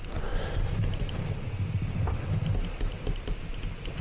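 Stylus pen tapping and scratching on a tablet screen while handwriting: a string of light, irregular clicks over a low rumble.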